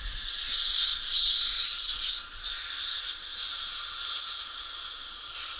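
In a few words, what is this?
dental suction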